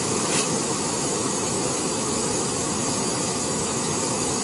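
Steady faint hiss of background noise, with one soft click about half a second in.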